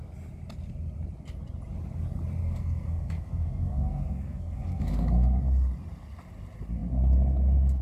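Fire boat's engines running as it manoeuvres to dock, a low rumble that swells twice in the second half as the throttle is worked, then eases off near the end.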